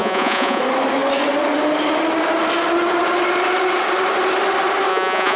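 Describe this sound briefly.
81-717/714 metro train pulling out of the station.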